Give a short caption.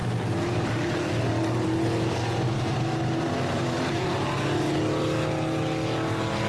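A pack of dirt-track stock cars running together on the track, several V8 engines droning steadily with their pitches wavering against one another.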